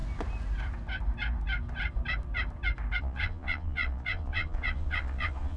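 Turkey yelping: a long, evenly spaced run of about eighteen yelps at about four a second, starting about half a second in and stopping about five and a half seconds in, over a steady low rumble.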